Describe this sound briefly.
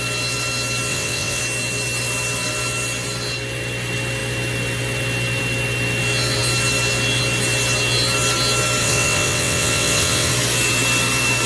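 Table saw ripping a walnut board, a steady motor hum and a high blade whine under the noise of the cut.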